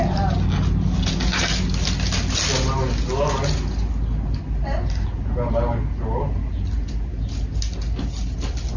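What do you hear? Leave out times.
Cutting pliers snipping through the wire stems of artificial flowers.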